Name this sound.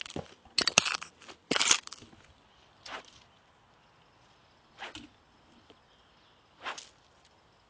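footsteps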